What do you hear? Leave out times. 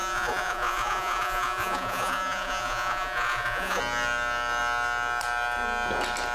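Electric hair clippers running with a steady buzz as they cut a mannequin's hair. A few short sharp cracks are heard behind the buzz.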